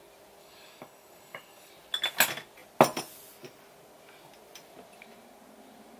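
Small porcelain dish being set down on a wooden counter: a quick clatter of ceramic clinks and knocks a little past one and a half seconds in, the loudest knock about two and a half seconds in, then a few faint ticks.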